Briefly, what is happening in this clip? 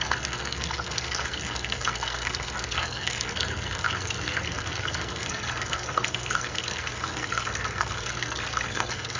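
Small rock waterfall in a terrarium trickling and splashing steadily, over a low steady hum.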